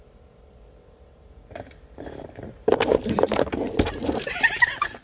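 A car door being opened and someone climbing into the car with a bag: rustling, scraping and clunks, with a low thump about three and a half seconds in, over a faint steady hum.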